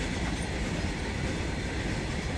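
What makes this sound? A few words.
freight train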